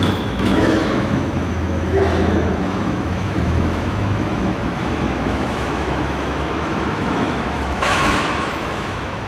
Poznan, Piatkowo district, parking lot of Makro wholesale outlet - parking lot
walking around cars the parking lot. shoppers moving around with shopping trolleys, unloading goods, cars arriving and leaving, phone conversations.
Poznan, Poland, 13 March